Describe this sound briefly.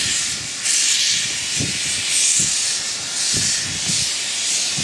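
Small industrial steam tank locomotives moving slowly with the cylinder drain cocks open: a loud, continuous hiss of escaping steam with uneven chuffs and knocks from the engines working.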